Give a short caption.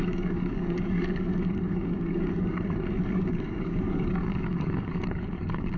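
Steady low rushing noise of wind over a GoPro microphone and mountain-bike tyres rolling on a dirt-and-gravel towpath while riding.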